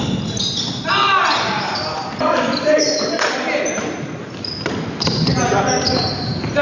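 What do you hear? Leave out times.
Basketball bouncing on a hardwood gym floor during play, with players' indistinct shouts and calls echoing in the large gym.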